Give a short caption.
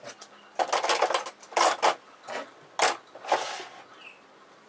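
Metal drywall hand tools clattering, knocking and scraping as they are put into a 3/4-inch poplar plywood toolbox and its plastic pull-out tubs, in many short, irregular knocks with a few quieter stretches.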